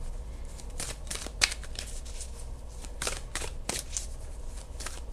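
Dragon oracle cards being shuffled and handled to draw a card: a few short, irregular card flicks and slides over several seconds.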